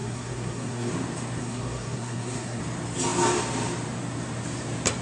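Steady low hum of kitchen machinery. A brief noisier rustle comes about three seconds in, and a single sharp click near the end.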